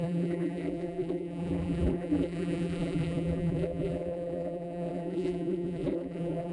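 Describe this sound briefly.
2003 Honda CR250R single-cylinder two-stroke engine heard from on board while ridden hard round a dirt track.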